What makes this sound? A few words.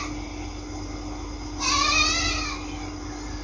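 animal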